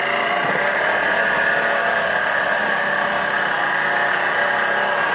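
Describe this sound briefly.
ATV engine running under throttle as the quad drives through mud.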